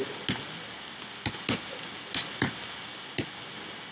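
Computer keyboard being typed on: about seven separate keystrokes, spaced unevenly.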